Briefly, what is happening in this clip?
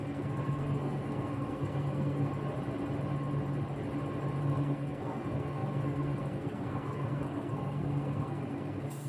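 Steady loud hum of factory spray-booth machinery.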